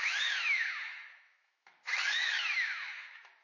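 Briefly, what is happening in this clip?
Corded electric impact wrench spinning out the valve cover bolts on a BMW motorcycle engine. It runs in five short bursts, each a whine that rises as the motor spins up and falls away as it coasts down after the trigger is let go.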